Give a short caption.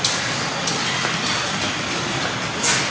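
Steady low background noise of a large indoor hall, with a couple of faint clicks and no distinct event.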